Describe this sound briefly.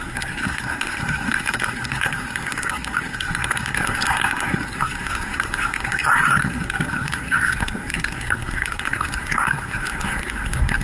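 Muffled underwater water noise heard through a submerged camera housing.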